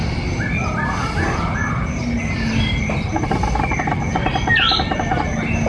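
Javan mynas calling: a few short chirps, then a louder call that falls in pitch near the end. Insects trill steadily in the background.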